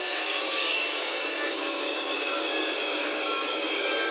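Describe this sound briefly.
Homemade table saw running steadily, its circular blade cutting through plywood.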